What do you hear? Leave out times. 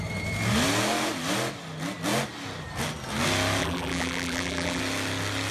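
Monster truck engine revving loud and hard, its pitch climbing and falling again and again, with several short drops where the throttle is lifted.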